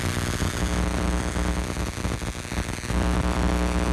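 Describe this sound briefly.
High-voltage rig running with a steady electrical hum and hiss.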